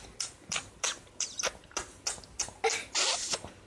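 A quick run of short, sharp clicks, about three a second, with a longer hissy burst about three seconds in.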